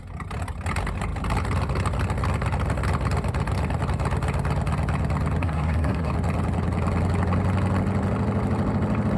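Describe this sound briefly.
Ford 302 V8 in an F-150, cold, idling unevenly through its exhaust.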